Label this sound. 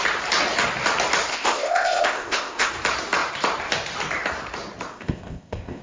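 audience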